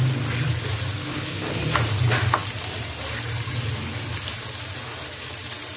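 Raw chicken pieces sizzling in hot oil in a wok, a steady hiss over a low hum, with a few light clicks of a wooden spoon about two seconds in. The sound cuts off abruptly near the end.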